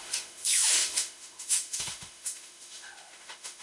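Adhesive tape being pulled off its roll with one loud rip about a second in, followed by a few shorter, quieter rasps as more tape is pulled and torn.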